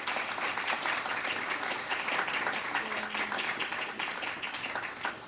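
Audience applauding, a dense patter of many hands clapping that eases a little and stops near the end.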